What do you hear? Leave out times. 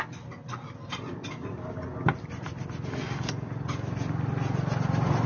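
Toothbrush bristles scrubbing the trigger switch of an impact drill, cleaning the switch contacts of a drill that has no power.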